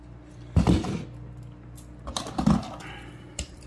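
Clicks and clacks of small die-cast metal toy cars being handled and set down. There is a sharp knock about a second in, the loudest sound, then a cluster of clicks just past the middle and one more click near the end.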